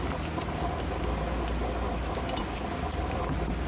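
Light rustling and a few small clicks as paper oxygen absorber packets are handled and dropped into glass canning jars of cookies, over a low steady hum.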